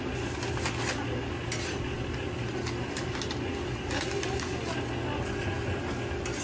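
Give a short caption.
Metal tongs clicking and scraping on a flat steel griddle as fried hotteok are lifted off, a few separate clicks over a steady low hum.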